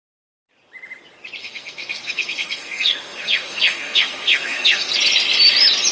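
Bird chirps fading in after about a second of silence: a run of quick high calls, each falling sharply in pitch, about three a second, growing louder toward the end.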